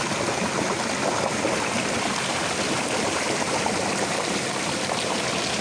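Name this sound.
stream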